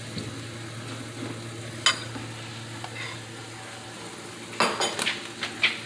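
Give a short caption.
Macaroni and cheese being spooned from a bowl into a foil baking pan: scattered sharp clinks and scrapes of a utensil against the bowl and pan, over a steady low hum.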